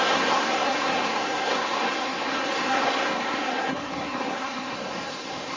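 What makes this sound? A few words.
surf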